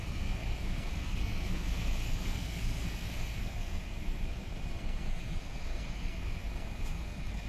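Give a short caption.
Scania N230UB bus heard from inside the saloon while on the move: steady diesel engine and road rumble with a continuous hiss over it, the bus's loud air leak.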